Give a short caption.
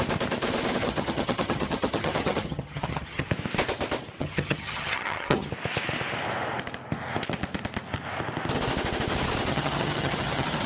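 Several machine guns firing full-auto at once, long overlapping bursts that run almost without a break, easing off briefly a few times before picking up again.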